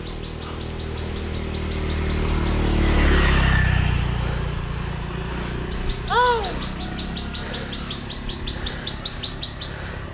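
A bird's rapid trill of short, evenly repeated high notes, heard twice. A motor vehicle, likely a motorbike, passes in between, its engine hum rising and fading with a peak about a third of the way in.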